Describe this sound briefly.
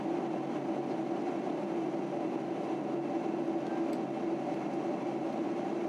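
Steady airliner cabin noise inside a Boeing 767-300 in flight: the even rush of engines and airflow, with a steady low hum running under it.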